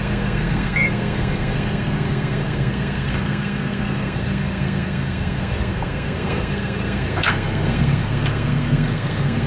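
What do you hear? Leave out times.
Forklift diesel engine running and working close by.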